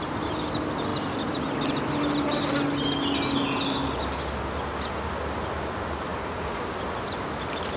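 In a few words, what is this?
insects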